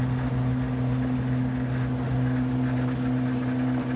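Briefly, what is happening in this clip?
Diesel locomotive engine running at a steady pitch, growing steadily louder over the whole stretch.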